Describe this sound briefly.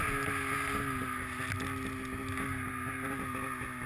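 Snowmobile engine running under the rider, its revs rising and falling as the sled works through the snow.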